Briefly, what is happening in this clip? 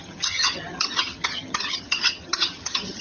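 Quick, irregular clicks and scrapes of a spoon against a plastic tub and a non-stick wok as cream is scooped into the simmering mutton curry.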